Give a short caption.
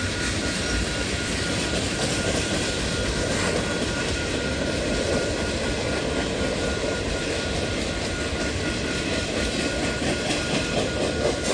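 Freight train's tank cars and covered hoppers rolling past, steel wheels on the rails making a steady rolling clatter. A faint steady high tone sits underneath.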